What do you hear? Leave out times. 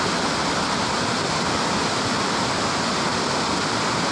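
Steady rush of a fast-flowing river, an even wash of water noise that does not change.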